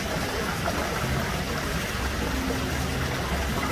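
Steady rush of water in a koi pond: water pouring into the pond, with koi churning the surface as they crowd in to feed.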